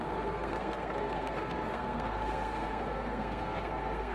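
Steady railway station background noise with a constant high hum.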